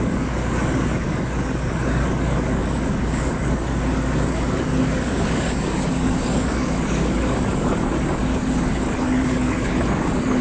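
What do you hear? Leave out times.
Motorcycle riding at road speed: a steady engine hum mixed with wind rushing over the microphone.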